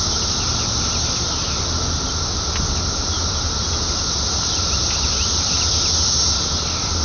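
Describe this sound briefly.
Steady high-pitched drone of insects, with a low rumble underneath from a diesel freight train still far off and approaching.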